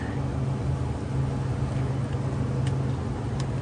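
Steady low hum of an open refrigerated supermarket display case, with two faint clicks late on as plastic food bowls are handled on its shelves.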